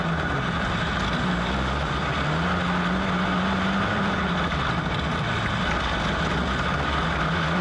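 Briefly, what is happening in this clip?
QRC 250 intermediate outlaw kart's engine at racing speed, heard onboard.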